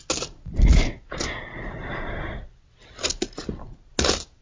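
US one-cent coins (pennies) clinking as a handful is sorted and set down on carpet: a scatter of short clicks, a soft thump about a second in, and a brief rustle of coins and cotton glove around two seconds in.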